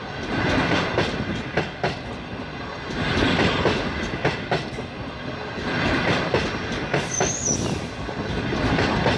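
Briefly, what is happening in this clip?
Chinese-built passenger coaches rolling past close by, their wheels clacking in a steady rhythm over the rail joints.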